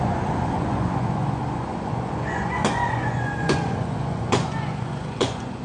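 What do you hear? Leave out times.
Hand-chopping into a tree trunk.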